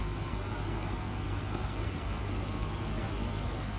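Steady drone of a road vehicle running, with engine hum and road noise.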